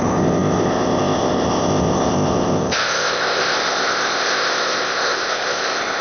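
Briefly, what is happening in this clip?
Canister gas backpacking stove burning with a steady hiss under a pot of snow being melted for water.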